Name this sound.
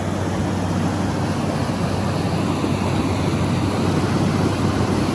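rapids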